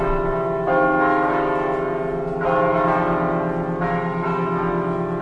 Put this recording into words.
Sunday, The church bells ringing. I listening by my windows.